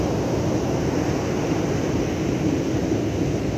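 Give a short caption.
Steady rush of heavy surf breaking on a sandy beach, with wind noise on the microphone.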